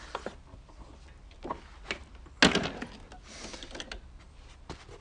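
Mountfield HP46R push mower being set back down onto its wheels: one sharp thump about two and a half seconds in, the loudest sound, among lighter knocks and a short rustle.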